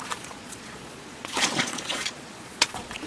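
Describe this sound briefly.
Liquid scooped from a large steaming pot with a ladle and poured out.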